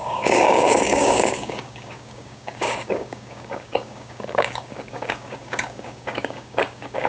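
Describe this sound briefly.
Close-miked biting and chewing of a cream-filled mocha bun, with many short crunchy, wet mouth clicks from the crisp mocha crust.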